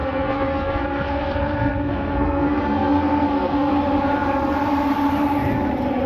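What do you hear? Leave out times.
Several midget race cars' engines running hard around the oval, blending into a steady, loud drone whose pitch drifts slightly.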